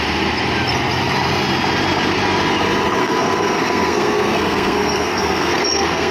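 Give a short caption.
Bulldozer at work: the steel crawler tracks squeal in high, wavering tones over a steady machine rumble.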